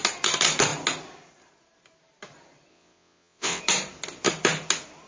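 Hard plastic clacking and clicking as plastic pegboard panels and parts of a wall tool organizer are handled. A quick run of sharp clicks comes first, then about two seconds of quiet, then another run of clicks.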